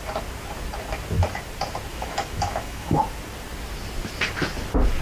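Red Wing one-third-scale model hit-and-miss engine running slowly, its valve gear and mechanism giving light clicks about four times a second. A few low thumps come in, the loudest near the end.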